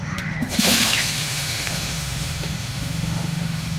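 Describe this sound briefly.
Cut potatoes hitting hot oil and tempering spices in a kadai.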